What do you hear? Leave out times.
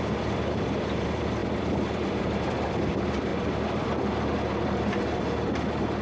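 John Deere 4020 tractor engine running steadily, heard from inside its cab.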